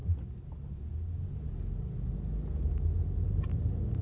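Low, steady rumble of a car heard from inside the cabin, growing slightly louder, with a brief thump about a third of a second in.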